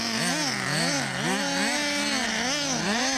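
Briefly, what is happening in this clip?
Radio-controlled model car motors running at high pitch, rising and falling constantly as the cars speed up and slow down, with more than one pitch at times.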